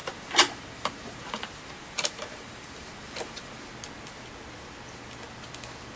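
A scattered series of light clicks and taps from a Phillips screwdriver, small screws and a mounting bracket being handled against a laptop LCD panel, the loudest about half a second in.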